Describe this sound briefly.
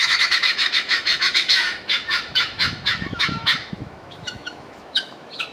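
A flock of birds calling.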